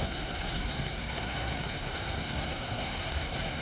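Steady rushing of a fast-flowing river in flood, an even noise with a rumbling low end.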